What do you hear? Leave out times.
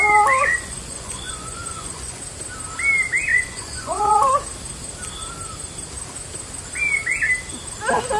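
A bird calling.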